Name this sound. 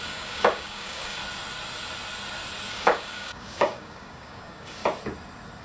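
knife chopping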